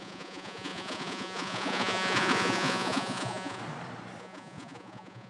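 A road vehicle driving past, its noise swelling to a peak about two to three seconds in and then fading away, with a faint high whine that drops in pitch as it goes by.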